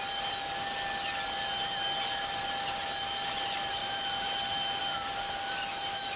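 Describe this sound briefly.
CNC Shark's router spindle running at a steady high whine while its bit mills a shallow circular pocket in a wood panel, the cutting noise wavering as the bit travels.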